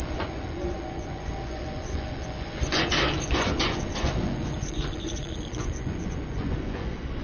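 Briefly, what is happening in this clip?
Freight train's wheels squealing against the rails as it passes.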